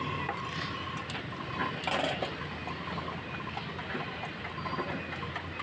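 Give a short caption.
Street traffic rumbling steadily.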